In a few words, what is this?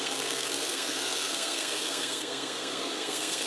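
belt grinder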